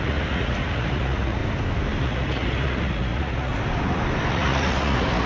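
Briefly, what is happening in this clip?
Steady street traffic noise with a constant low rumble, heard from a vehicle moving along a busy city road.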